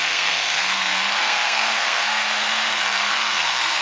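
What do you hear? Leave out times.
Multi-engine modified pulling tractors running flat out under load, a loud, dense engine roar whose low pitch wavers as the engines labour.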